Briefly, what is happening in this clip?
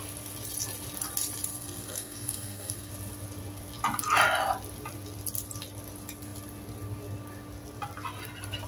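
Hot oil sizzling and crackling faintly around beef shami kababs shallow-frying in a pan.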